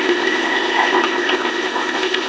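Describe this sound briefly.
A pot of soup bubbling at a steady boil.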